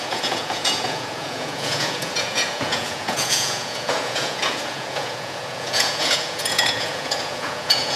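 Wire noodle strainer knocking against a stainless steel stockpot and porcelain bowls clinking, several sharp clinks about two and a half to three and a half seconds in and again near the end, over a steady background din.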